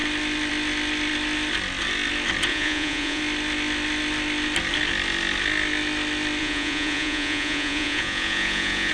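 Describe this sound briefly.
Radio-controlled boat's motor running, heard from a camera on board, with a steady high whine over a lower engine note.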